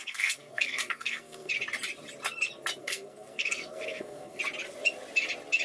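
Crablets deep-frying in hot oil in a wok, the oil crackling and popping in quick irregular bursts.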